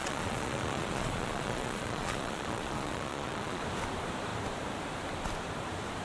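Steady rush of a mountain river flowing over rocks in a canyon, with faint footsteps on a leaf-covered dirt path every second or so.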